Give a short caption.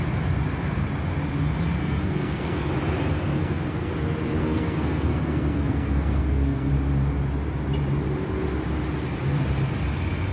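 Busy street traffic of cars, taxis and motorbikes: a steady, loud engine rumble, with engine notes that rise and fall as vehicles move off and pass close by.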